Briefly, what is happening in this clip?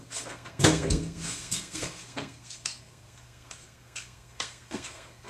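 Irregular knocks, clicks and rustling from a large flat-screen TV and its cardboard and plastic packaging being handled.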